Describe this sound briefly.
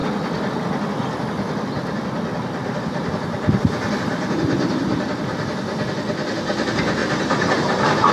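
Peckett saddle-tank steam locomotive approaching with a train of coaches.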